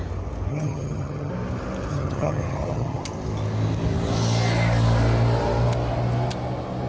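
Wind and road rumble while riding a bicycle. A motor vehicle's engine hum swells to a peak about halfway through and then fades as it passes. A few light clicks come from the bicycle's trigger shifter being tapped through the gears.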